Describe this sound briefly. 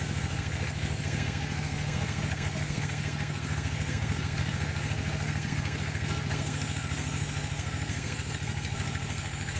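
Band sawmill running steadily while its blade cuts lengthwise through a teak log.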